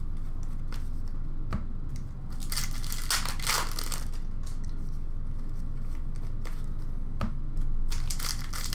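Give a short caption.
Wrappers of hockey card packs crinkling and tearing as packs are ripped open and cards handled, in three short bursts.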